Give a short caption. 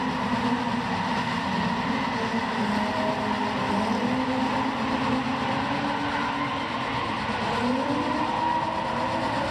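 Nissan 350Z and Skyline R33 drift cars sliding, their engines revving up and down over a continuous hiss of spinning, screeching tyres.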